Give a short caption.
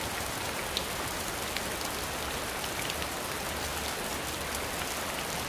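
Steady rain falling on a surface, an even hiss dotted with scattered small drop ticks, with a faint low rumble that comes and goes underneath.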